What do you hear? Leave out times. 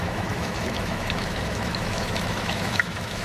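Floured cod fillets deep-frying in very hot canola oil at about 400 degrees, the oil sizzling and crackling steadily.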